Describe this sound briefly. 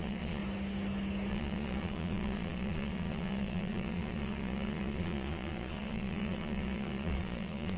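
Cabin sound of a Scania KUB diesel city bus on the move: a steady low engine hum and road rumble, with a few light rattles.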